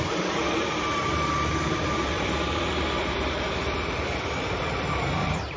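Dyson V11 Absolute cordless stick vacuum running in eco mode while cleaning a rug: a steady motor hiss with a thin high whine, switched on right at the start and cut off near the end.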